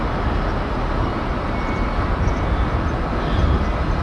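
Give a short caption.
Steady outdoor background rumble, with faint scattered clinks and short high tones.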